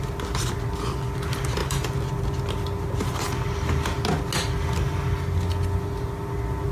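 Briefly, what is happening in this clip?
Small plastic clicks and taps of unboxing handling: a RodeLink wireless transmitter being lifted out of its plastic packaging tray and turned over in the hands.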